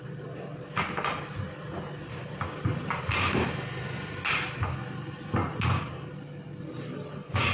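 Rolling pin knocking and thumping against a silicone baking mat on a tabletop while bread dough is rolled flat, about eight irregular knocks, the loudest near the end.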